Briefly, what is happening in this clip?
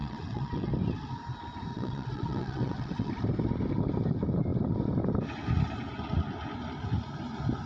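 Tractor-driven thresher running steadily while threshing dry berseem: a constant machine drone over the tractor's engine.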